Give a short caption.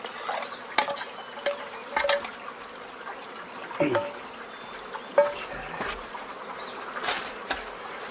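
Metal fork and pans clinking and scraping in a few irregular knocks as linguine is served from a frying pan into a cook-kit bowl. A creek's flowing water hisses steadily underneath.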